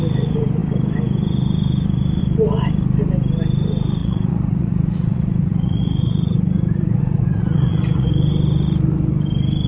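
Bell 412EP twin-turbine helicopter passing overhead: a steady low drone with a fast, even pulse from its four-blade main rotor. Faint short high chirps repeat over it.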